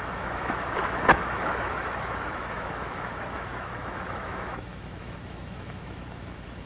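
Water splashing, with one sharp knock about a second in. The splashing stops abruptly about four and a half seconds in, leaving only a faint hiss.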